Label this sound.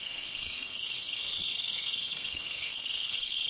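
insects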